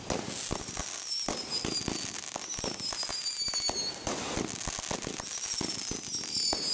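A fast-fused board of 200-gram and 500-gram consumer firework cakes firing in quick succession: a dense, irregular run of bangs and pops, with several high whistles falling in pitch.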